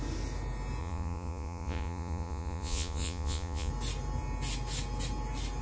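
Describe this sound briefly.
Battery pet nail grinder running with a steady electric hum.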